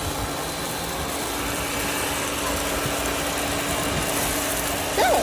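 Several robot vacuums, a Shark, a Eufy and iRobot Roombas, running together while they clean up spilled rice: a steady whirring of suction motors and brushes with a steady hum.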